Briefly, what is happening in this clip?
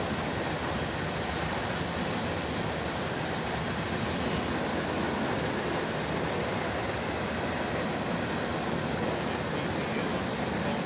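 CSX freight train cars rolling past at speed: a steady, loud rush of steel wheels on rail.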